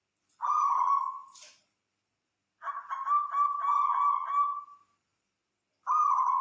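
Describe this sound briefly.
Zebra dove (perkutut) cooing.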